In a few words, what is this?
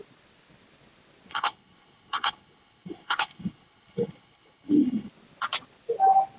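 computer mouse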